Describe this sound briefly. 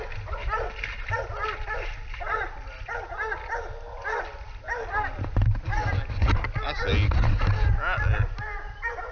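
A pack of coonhounds barking treed at the foot of a tree, the hounds' sign that they have a raccoon up it.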